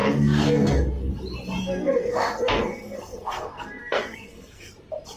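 Wooden spatula stirring eggs and diced onions in a non-stick wok, scraping the pan with a few sharp taps against it in the second half.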